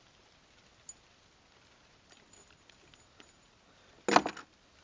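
Metal spinnerbait and hook jingling and clicking as a bass is unhooked by hand, with a few light clicks and then a short loud rattle about four seconds in.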